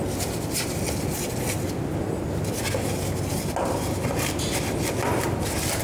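Small detailing brush scrubbing a wet, cross-drilled steel brake disc through the wheel spokes, with scattered clicks and knocks as the brush meets the disc and wheel.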